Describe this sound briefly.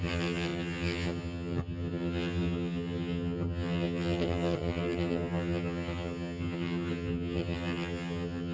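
Wind rushing over an action camera's microphone while snowboarding downhill, with the board's edge scraping and hissing over groomed snow, louder in spells as it carves turns.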